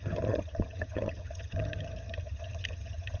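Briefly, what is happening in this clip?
Underwater water noise picked up by a diver's camera.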